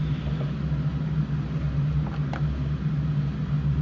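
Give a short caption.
Steady low hum, with a few faint taps and crinkles as thick oobleck is poured from a plastic bowl into a foil pan and a hand reaches into it.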